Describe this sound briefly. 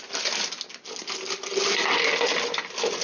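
Frozen berries poured from a plastic bag into a clear plastic blender cup.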